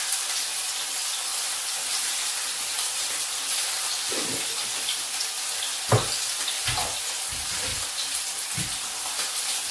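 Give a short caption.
Flour-coated sea bass fillets pan-frying in a frying pan, a steady sizzling hiss. A few sharp knocks and clatters of pan and utensils break through.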